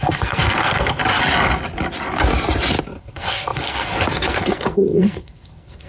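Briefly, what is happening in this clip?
Hands handling a small plastic BotBots transforming toy, with light clicks and scrapes as its parts are worked.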